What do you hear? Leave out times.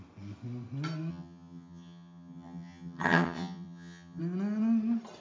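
Chef's knife slicing lemons on a bamboo cutting board: a few sharp knocks as the blade strikes the board.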